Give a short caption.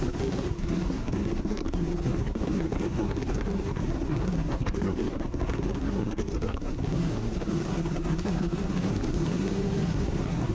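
Small fishing boat's engine running steadily at planing speed, with wind and water rushing past the hull.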